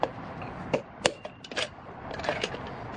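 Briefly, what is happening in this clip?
Hammer blows on a pry bar set against the inner edge of a 2003 Honda VFR800's front wheel bearing, driving the bearing out of the hub. Between blows the spacer is shifted from side to side and rattles.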